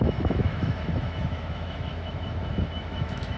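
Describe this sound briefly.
Freightliner Class 66 diesel locomotive passing with a low drone.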